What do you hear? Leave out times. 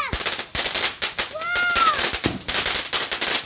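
Fireworks going off.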